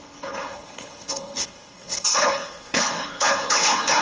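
Steel dorm bed end clanking and rattling as it is carried and handled, with a few faint knocks at first and then a quick run of sharp metallic clanks from about halfway in.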